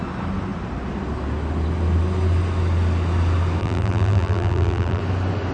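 City road traffic passing, with a heavy vehicle's engine giving a low, steady rumble that grows louder about two seconds in.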